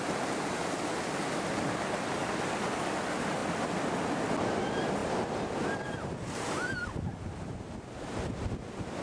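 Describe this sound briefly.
Steady rushing of water flowing down a concrete waterslide channel, mixed with wind buffeting the microphone.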